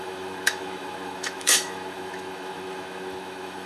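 Two sharp clicks as a Vz.50 pistol slide is handled, the louder about one and a half seconds in, over a steady background hum.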